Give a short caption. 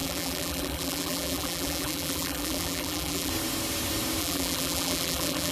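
Shoe finishing machine running steadily, its motor and spinning wheels giving a constant hum with an even whirring hiss, as a shoe's heel and sole edge are sanded against a wheel.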